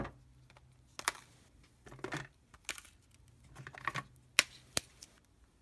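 Smashed iPhones and iPod Touches being handled, clacking against each other and against their boxes: a string of sharp, irregular clicks and knocks, the loudest just after the start.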